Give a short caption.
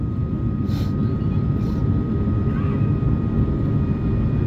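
Cabin noise of an Airbus A220-300 taxiing onto the runway: a steady rumble and low hum from its Pratt & Whitney geared turbofan engines and the rolling airframe, with a faint high whine that slowly falls in pitch.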